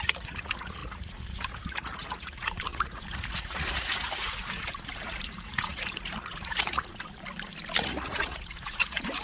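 Small waves lapping and slapping against a fibreglass bass boat's hull in irregular splashes, over a gusty wind rumble on the microphone.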